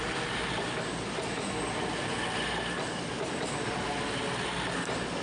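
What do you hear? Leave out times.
Train moving along the tracks, its engine running steadily, with wheels clicking over rail joints at irregular intervals.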